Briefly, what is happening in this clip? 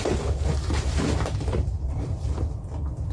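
Scattered light knocks, taps and rustles of hands working at a metal greenhouse frame while a self-adhesive Velcro strip is pressed into place.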